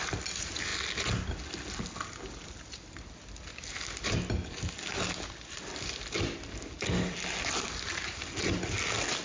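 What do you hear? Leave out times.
Sticky slime mixed with foam beads and glitter being squished, kneaded and stretched by hand, giving a dense, irregular run of wet clicks and crackles with a few louder snaps.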